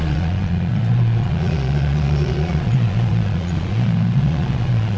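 UAZ off-roader's engine running steadily under load as it drives through mud, heard from inside the cab: a low drone that rises a little about half a second in and then holds.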